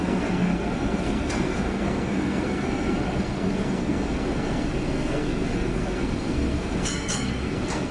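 A 1960 PCC tram running on its rails: a steady rolling rumble of wheels and running gear, with a few sharp clicks near the end.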